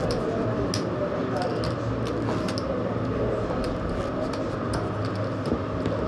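Poker chips clicking as players handle and stack them: scattered, irregular clicks, the sharpest about half a second in and again around two and a half seconds in, over a steady room hum.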